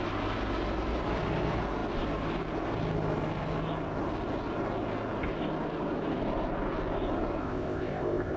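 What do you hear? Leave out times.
Two military fighter jets flying overhead: a steady, dense rush of jet engine noise with a low rumble underneath.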